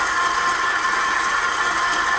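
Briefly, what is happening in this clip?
KitchenAid 7-quart Pro Line bowl-lift stand mixer running at a steady speed, its motor giving an even whine while the flat beater churns thick butter cookie dough with flour being worked in.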